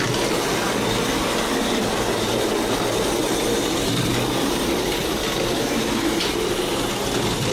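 Steady rushing noise with a few faint clicks.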